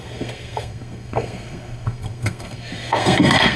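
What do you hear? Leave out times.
Scattered light metallic clicks and knocks of a screwdriver working hose clamps inside a jet ski's engine compartment.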